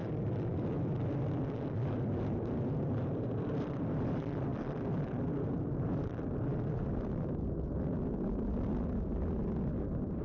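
An F-35A Lightning II's single Pratt & Whitney F135 afterburning turbofan running as the jet flies past, heard as a loud, steady jet rumble. The rumble eases off slightly near the end.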